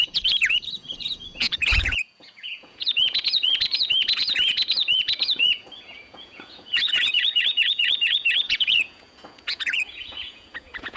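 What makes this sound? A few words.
bulbul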